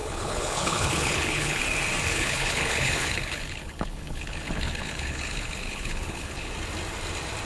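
An N gauge model train running past close by: the small electric motor and the wheels on the track make a whirr that swells for a few seconds, then eases off, with a single click about three and a half seconds in.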